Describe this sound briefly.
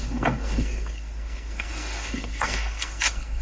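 Soft knocks and clicks from handling around an open car door.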